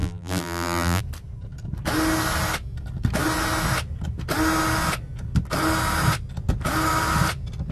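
Cordless power screwdriver running in about seven short bursts of around a second each, with a steady whine, as it backs out the screws holding a charge controller's FET bar.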